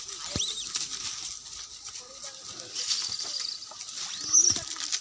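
A troop of grey langurs scrambling over a man and a plastic chair, with scuffling and rustling and a few short high squeals; the loudest squeal comes about four and a half seconds in.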